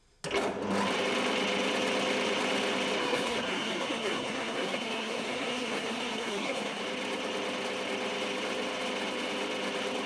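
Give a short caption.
Metal lathe running steadily with a whine.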